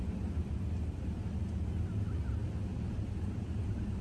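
Steady low rumble of automatic car wash machinery, heard through the closed cabin of a car waiting in the wash tunnel.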